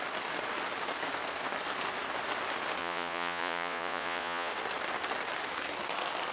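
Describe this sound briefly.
Heavy hail coming down hard: a dense, steady patter of hailstones striking the ground and surroundings.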